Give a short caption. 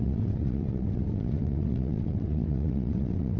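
Cabin noise inside an Airbus A330-200 moving along the runway: a steady, loud, low rumble of the jet engines and the rolling aircraft, heard through the fuselage.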